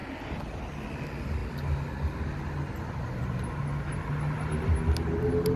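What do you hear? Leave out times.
Street traffic, with ordinary cars driving past at low speed.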